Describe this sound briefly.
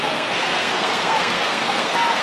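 Steady field-microphone ambience of a stadium with empty stands, with no crowd noise, and a few faint, distant shouts from the players on the pitch.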